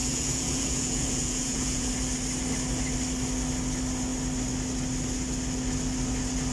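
Combine harvester running steadily while its unloading auger empties shelled corn into a trailer, heard from the operator's cab: a constant machine drone with a steady hum and a high hiss.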